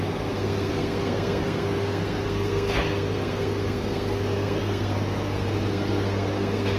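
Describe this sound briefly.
Steady, even hum of workshop machinery running.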